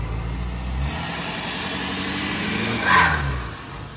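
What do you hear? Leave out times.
Lifted Ford F450 pickup's diesel engine running.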